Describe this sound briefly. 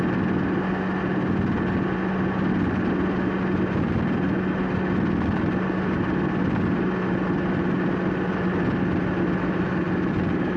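Engine drone and road noise inside a vehicle cruising at a steady highway speed, with a constant hum that never changes in pitch.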